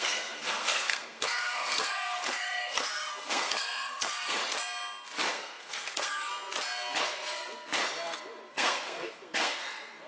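Lever-action rifle fired in a rapid string of shots, about one every half second, with a short pause before the last few. Each shot is followed by the ringing clang of a steel target being hit.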